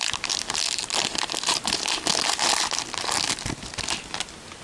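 Foil wrapper of a Panini Certified hockey card pack crinkling and tearing as it is ripped open, a quick run of crackles that thins out near the end.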